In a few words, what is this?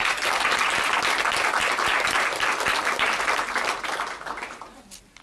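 applause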